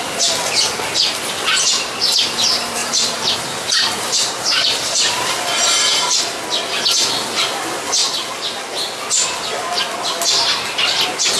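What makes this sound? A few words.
sparrow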